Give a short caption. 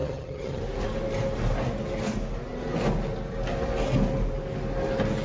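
Industrial shredder running, with a steady motor hum and repeated cracking and crunching as material breaks up in the cutters.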